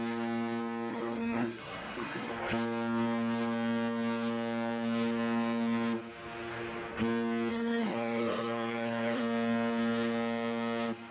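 A large ship's horn sounding long, deep, steady blasts: three long blasts, the sound dipping briefly between them about one and a half and six and a half seconds in, the last one cutting off shortly before the end and fading out.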